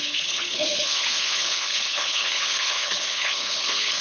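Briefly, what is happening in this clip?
Halved potatoes sizzling in hot oil in a pot as a silicone spatula stirs them: a loud, steady hiss.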